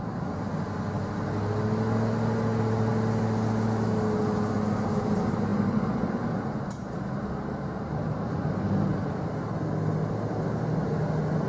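Jeep Cherokee XJ's engine running steadily as it wades through deep water, with a constant wash of water noise. Near the end a loud held pitched note starts suddenly and slides slowly lower.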